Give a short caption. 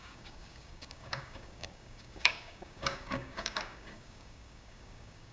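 Scattered clicks, taps and light knocks of motorcycle exhaust parts being handled and fitted, metal and carbon-fibre muffler pieces touching the bike.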